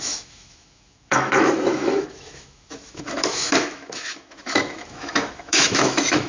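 Metal parts of a printer mounting bracket (stainless-steel rods and clamp fittings) clinking, clattering and rubbing against each other and the packaging as they are handled. It starts about a second in after a near-quiet moment and goes on irregularly.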